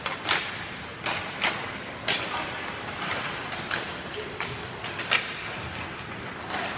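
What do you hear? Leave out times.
Ice hockey play: skate blades scraping and cutting the ice and sticks clacking on the puck and on each other, in a string of sharp scrapes and clacks.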